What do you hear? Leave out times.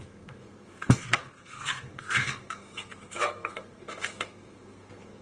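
A plastic dough scraper scrapes and clatters around a glass mixing bowl, folding shaggy bread dough until no dry flour is left.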